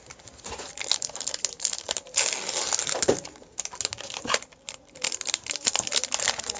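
Foil wrapper of a Pokémon trading-card booster pack crinkling and tearing as the pack is opened. The crackling comes in bursts, with a short lull about three and a half seconds in.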